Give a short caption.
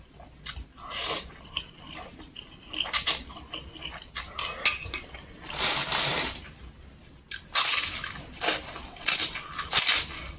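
Close-miked eating: slurping mie ayam noodles and chewing, with chopsticks knocking against the stainless-steel bowl. Short wet strokes come in irregular bursts.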